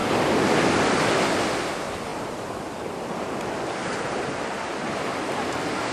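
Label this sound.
ocean surf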